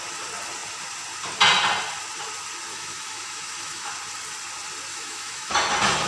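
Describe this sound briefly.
Chicken breast simmering in liquid in an aluminium frying pan, a steady bubbling, sizzling hiss. A few brief louder pops or knocks break in.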